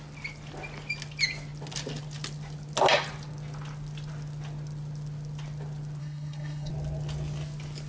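Rubber brayer rolled over paper on a gel printing plate, with small clicks and scuffs, then one sharp knock about two and a half seconds in as the brayer is set down on the table. Quieter paper handling follows as the print is peeled off the plate, over a steady low hum.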